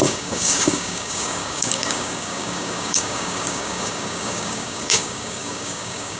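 Handling noise from a small mascara tube as its brush wand is pulled out: one short knock about a third of half a second in, then a few light clicks spread over the next several seconds.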